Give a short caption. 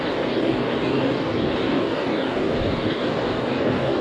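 Steady roar of the ferry Sunflower Gold's machinery heard on its open deck, with a faint low hum underneath, growing slightly louder.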